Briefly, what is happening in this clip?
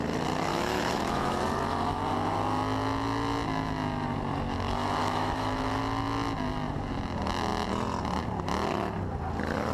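Racing ride-on lawn mower engine running hard at high revs, its pitch rising and falling over and over as it accelerates down the straights and eases off into the corners, with occasional short bursts of rattling noise.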